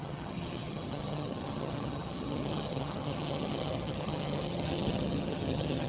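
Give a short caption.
A train running past on the tracks.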